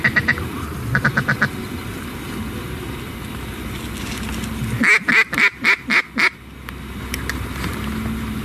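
Mallard quacking in quick strings: two short runs of about five quacks near the start, then a louder run of six about five seconds in.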